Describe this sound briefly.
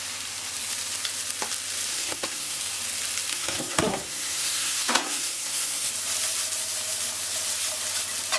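Chopped Japanese leek (negi) sizzling in oil in a nonstick frying pan, a steady hiss. The stirring utensil scrapes and knocks against the pan several times.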